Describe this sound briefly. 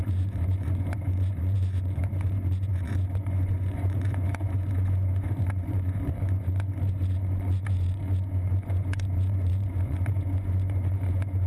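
Loud, steady low rumble of wind buffeting and road vibration picked up by a seat-post-mounted GoPro Hero 2 on a bicycle being ridden along a wet paved path. It does not let up.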